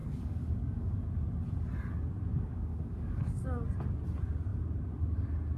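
Steady low rumble inside a Siemens electric suburban train carriage. Brief faint voices come through about one and a half seconds in and again around the middle.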